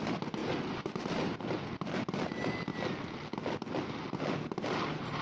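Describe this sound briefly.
Aerial fireworks going off in a dense, continuous barrage of bangs and crackles, with no pause.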